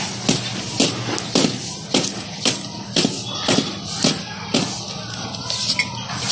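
A run of about nine sharp knocks, about two a second, like chopping or tapping. They stop about four and a half seconds in.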